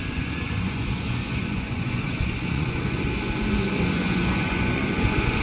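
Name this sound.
hi-rail truck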